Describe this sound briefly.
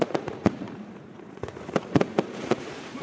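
Fireworks display.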